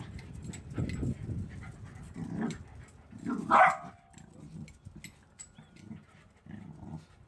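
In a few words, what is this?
dog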